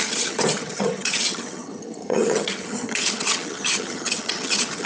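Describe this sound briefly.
Black pepper being ground over a pan of meat sauce.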